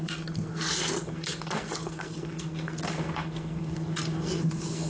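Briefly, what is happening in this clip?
Close-miked chewing and wet mouth smacking while eating chicken off the bone, over a steady low hum.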